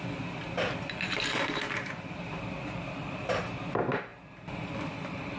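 Clam shells clattering and clinking as they are tipped into a pot of boiling broth, about a second in, followed by a few sharp knocks of a dish against the metal pot. Steady bubbling of the boiling water underneath.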